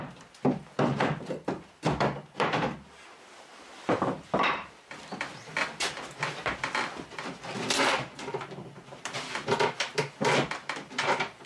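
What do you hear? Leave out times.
Irregular wooden knocks, clunks and scraping from an old wooden kitchen cabinet being taken apart by hand, its boards and panels worked loose and lifted off.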